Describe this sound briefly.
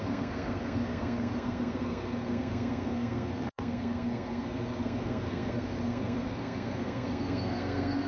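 CNC machining centre boring and chamfering a stainless steel (STS316) nozzle pipe with a boring bar: steady spindle and cutting noise with a constant low hum.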